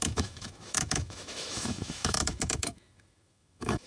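Plastic lower dashboard panel under a Volvo 740/940's steering column being unclipped and pulled free: several quick clusters of clicks and knocks, a short pause, then one more knock near the end.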